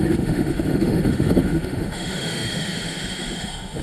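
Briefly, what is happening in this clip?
Scuba diver breathing through a regulator underwater: a short hiss on each inhale.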